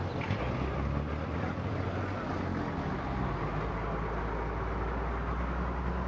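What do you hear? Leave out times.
Classic lorries driving past one after another, their heavy engines running.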